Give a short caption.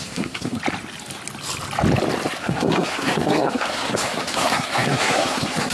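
People wading through shallow floodwater in a flooded rice field: water splashing and sloshing around their legs in uneven strokes.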